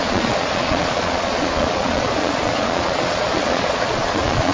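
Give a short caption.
Water fountain splashing steadily, the falling water making an even rush.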